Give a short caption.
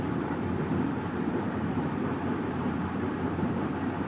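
Steady background noise with no speech, a constant rumble and hiss that does not change.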